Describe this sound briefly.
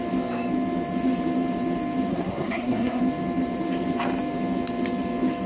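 CoreXY conveyor-belt 3D printer running a print.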